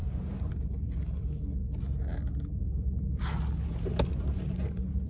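Steady low rumble inside a car, with a few brief rustles of paper as a picture book's pages are turned.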